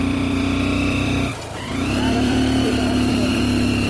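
Vehicle engine running steadily on the move, easing off briefly about a second in and then pulling again at a steady pitch that slowly sinks.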